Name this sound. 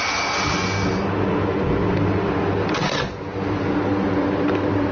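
power tool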